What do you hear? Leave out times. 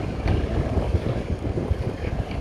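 Wind buffeting the microphone, an uneven low rumble, as the camera is carried along outdoors.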